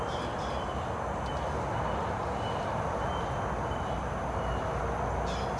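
Steady outdoor ambience, an even hiss with a low rumble under it. Over it a bird gives a faint short high note again and again, with a few quick chirps near the end.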